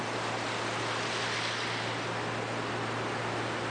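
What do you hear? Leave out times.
A river ferry's engine drones steadily under a constant rush of water and wind as the boat moves through broken ice.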